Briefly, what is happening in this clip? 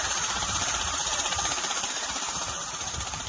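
Turbine helicopter running on the ground with its rotor turning.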